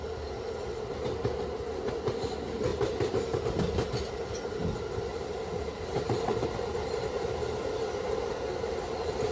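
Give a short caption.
Kawasaki R211A New York City Subway car running at speed between stations.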